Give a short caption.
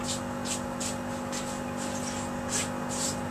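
A hand scraping and pushing dry sand across the bottom of an empty glass aquarium: a quick run of short, gritty rasps at an uneven pace, with a faint steady hum underneath.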